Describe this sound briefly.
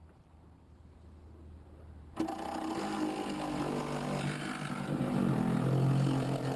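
Handheld power saw cutting into a jet ski's fibreglass hull.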